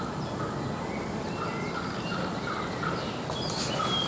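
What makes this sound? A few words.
birds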